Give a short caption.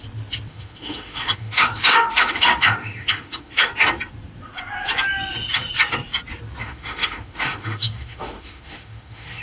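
Scattered metal clicks and clinks as a power tiller's steel cage wheel is handled and pinned onto its axle hub. A few short animal calls sound in the background.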